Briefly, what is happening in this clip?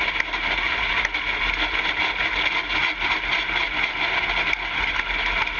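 Dirt late model race car's V8 engine running hard at speed, heard from inside the cockpit, with wind and chassis noise mixed in.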